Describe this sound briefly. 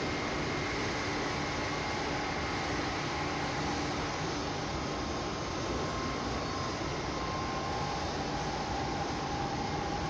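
Aluminium rod breakdown (wire-drawing) machine running.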